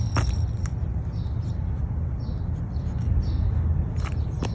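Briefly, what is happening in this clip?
Outdoor ambience: a low steady rumble with light clicks and ticks scattered through it.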